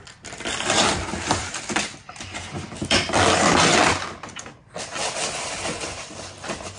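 Toy packaging crinkling and rustling as it is handled and torn open by hand, loudest for about a second some three seconds in.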